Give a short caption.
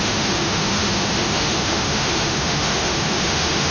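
Three-head CNC router's spindle running and milling an MDF door panel: a loud, steady hiss with a steady low hum underneath.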